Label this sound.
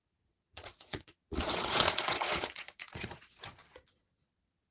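plastic bag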